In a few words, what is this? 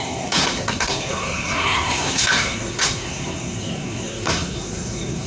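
awning pole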